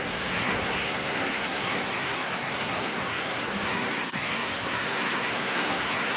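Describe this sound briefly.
Hattons Originals OO gauge Class 66 model locomotive running on its track.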